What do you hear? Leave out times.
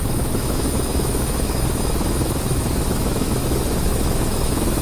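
Steady helicopter noise: a low rotor beat under a broad rush, with a thin, high turbine whine on top.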